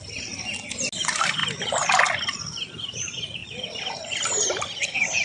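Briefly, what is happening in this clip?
Birds chirping and twittering in the background, over a low outdoor hum.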